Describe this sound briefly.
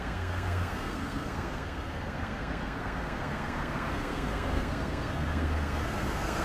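Street traffic noise with a steady low rumble.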